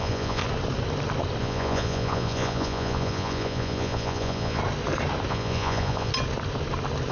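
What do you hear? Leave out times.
Pot of hot-pot broth bubbling at a steady boil.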